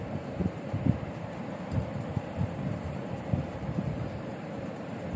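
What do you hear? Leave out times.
Irregular low rumble of air buffeting a phone microphone, fluttering unevenly throughout.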